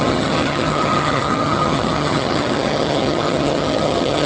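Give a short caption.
Steady turbine noise with a thin high whine from a Boeing CH-47F Chinook helicopter standing on the ground with its rotors stopped.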